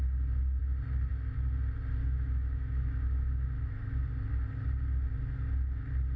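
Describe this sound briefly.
Aventura amphibious ultralight's engine and propeller running steadily at high power as the hull runs across the water, heard from a camera mounted outside on the hull, with wind and spray noise over it.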